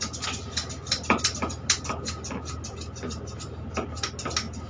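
Small grooming scissors snipping a long-haired cat's fur: quick, irregular snips, a few sharper than the rest, over a steady low hum.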